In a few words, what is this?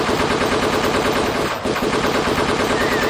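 machine gun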